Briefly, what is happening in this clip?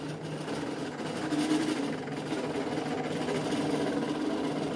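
Cricut Imagine cutting machine's carriage motors running as it cuts out a printed image: a steady mechanical whine with a few pitches.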